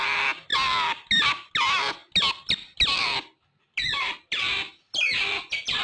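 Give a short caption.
Otters chirping and squeaking.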